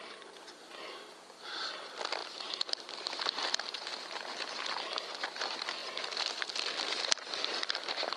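Dry leaves and twigs rustling and crackling as something moves quickly through forest undergrowth close by, with many small snaps. The sound grows louder and busier about one and a half seconds in.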